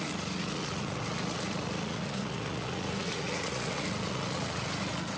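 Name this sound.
lawn mower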